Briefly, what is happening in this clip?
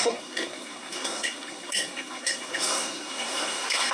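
Forks and spoons clinking and scraping against plates and bowls while people eat, in scattered, irregular clinks.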